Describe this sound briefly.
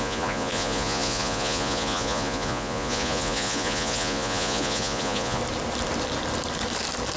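Fried chicken being torn apart by hands in disposable plastic gloves: irregular crinkling of the glove plastic and crackling of the crisp skin as the meat is pulled apart, in short bursts.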